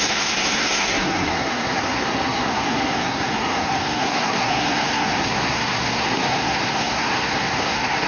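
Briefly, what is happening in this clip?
CNC plasma torch cutting steel sheet.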